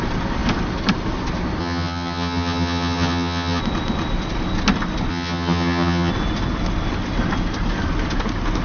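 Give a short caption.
Mercedes-Benz mixer truck's diesel engine running on the road, a steady low rumble heard from inside the cab.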